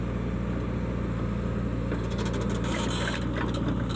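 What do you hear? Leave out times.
JCB 3DX backhoe loader's diesel engine running steadily as the backhoe bucket digs into rocky soil, with loose stones scraping and clattering against the steel bucket in sharp, irregular clicks and knocks.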